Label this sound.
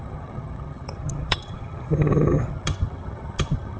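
computer mouse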